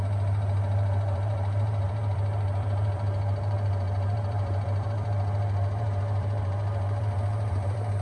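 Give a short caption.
Washing machines on an 800 rpm spin, running with a steady low hum that holds constant throughout.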